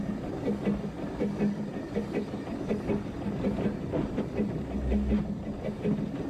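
Narrow-gauge steam locomotive Dolgoch, an 0-4-0 well tank, running along the line. Its steady rhythmic beat and wheel clatter come over a constant steam hiss, with a brief low rumble about three-quarters of the way through.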